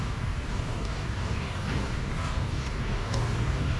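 Steady low rumbling background noise, with a few faint clicks of cutlery on a plate.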